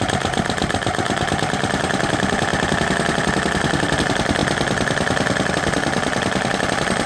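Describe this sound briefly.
Sai Hu SH-02 vacuum (flame-licker) model engine running on its alcohol flame: a rapid, even ticking of the engine firing and its reed valve snapping.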